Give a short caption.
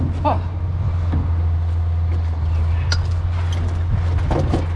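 A vehicle engine idling with a steady low hum, with a few short knocks and clinks over it.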